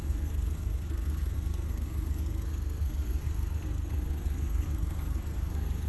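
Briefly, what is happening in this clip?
Bus engine idling, heard from inside the passenger cabin: a steady low rumble that does not change.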